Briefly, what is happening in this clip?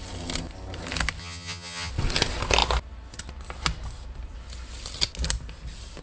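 Plastic snack bags and a foil pouch crinkling and rustling as hands handle and pack them, with many small irregular clicks and taps.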